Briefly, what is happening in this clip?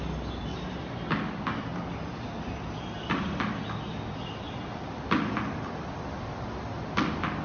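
A soft tennis ball knocking against a wall and a concrete floor: six pairs of sharp knocks.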